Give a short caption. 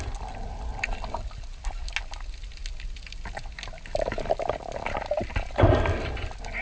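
Underwater sound of water moving around a submerged action camera: a steady low rumble and gurgle.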